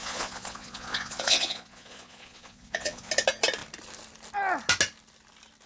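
Small metal cans and lids clinking and clattering as they are handled and set down on a table, in a few short runs of clinks, with a short falling vocal sound about five seconds in.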